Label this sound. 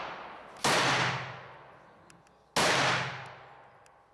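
shotgun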